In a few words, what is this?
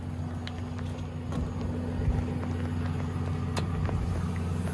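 diesel engine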